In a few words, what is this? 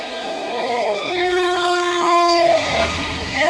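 fire siren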